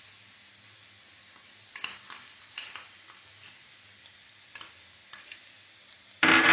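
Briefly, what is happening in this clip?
Chopped onion and green chilli frying in a nonstick pan with chilli paste just added, sizzling steadily while a steel spoon stirs and scrapes the pan. Scattered scrapes and clinks run through it.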